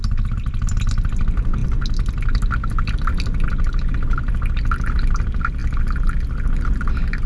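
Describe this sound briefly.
Espresso trickling and dripping from a Flair NEO manual lever press into a small glass shot cup, a fine stream whose pitch creeps upward as the cup fills.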